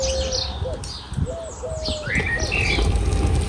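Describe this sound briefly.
Small songbirds chirping and calling, over a low steady rumble.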